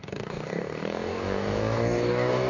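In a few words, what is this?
motorcycle engine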